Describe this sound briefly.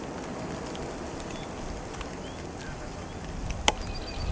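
Outdoor ambience: a steady soft hiss with scattered faint clicks.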